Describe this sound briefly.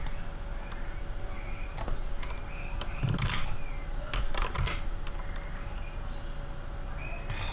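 Scattered clicks of a computer keyboard and mouse at irregular intervals.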